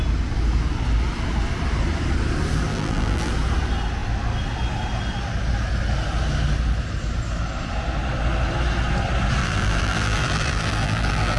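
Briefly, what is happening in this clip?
Road traffic on a busy city avenue: steady low engine rumble and tyre noise from passing cars, buses and trucks.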